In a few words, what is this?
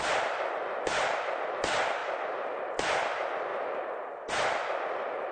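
gunshot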